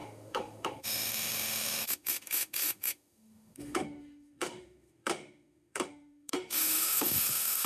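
Sharp hammer blows on steel, a few every second or so, broken by two bursts of a pneumatic tool: one for about a second early on and another from near the end. The work is on a SAF trailer hub seized tight on its stub axle.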